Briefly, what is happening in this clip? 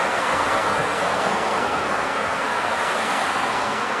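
Steady road traffic noise from cars passing on a multi-lane street.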